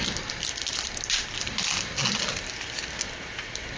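Foil trading-card pack wrapper crinkling and tearing as it is pulled open by hand: a run of small crackles with two louder crinkles near the middle.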